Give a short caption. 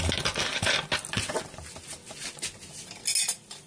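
Glassware and kitchen utensils being handled.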